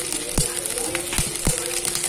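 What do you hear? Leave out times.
Hot oil sizzling in an iron kadai with mustard seeds and urad dal tempering, with frequent sharp, irregular pops and crackles from the seeds.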